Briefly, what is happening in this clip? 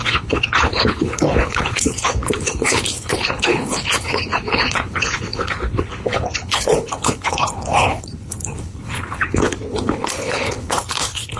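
Close-up eating of a sauce-glazed chicken drumstick: bites and chewing with many sharp crunches in quick succession.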